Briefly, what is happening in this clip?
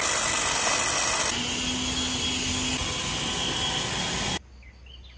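Cordless battery leaf blower running, a steady rush of air.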